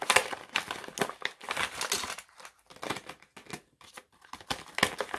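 Crinkly tool-kit pouch being handled and emptied, rustling and crackling irregularly, with small sharp knocks as the plastic tools inside come out onto the table.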